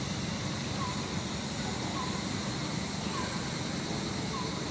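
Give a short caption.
Outdoor natural ambience.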